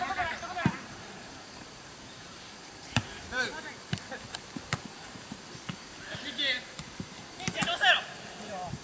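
Football being kicked during play: a series of sharp knocks, the loudest about half a second in. Players' shouts call out across the field between the kicks.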